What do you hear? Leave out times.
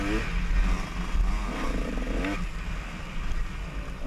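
Dirt bike engine revving up and down over and over while riding a bumpy forest trail.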